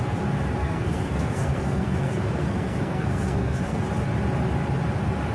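A steady low hum and rumble of background machine noise, with a few faint brush scratches on sheet metal about half a second in and again about three seconds in.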